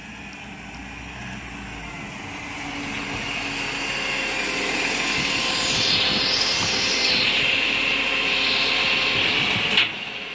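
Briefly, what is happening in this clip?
2022 Iveco Stralis side-loading garbage truck with a Jay solo body drives up and works at the kerb: its diesel engine grows louder as it nears, with a high whine from the running hydraulics.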